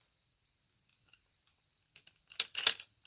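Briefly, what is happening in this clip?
Plastic CD jewel case being handled and opened.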